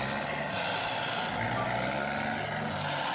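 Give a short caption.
A steady engine drone.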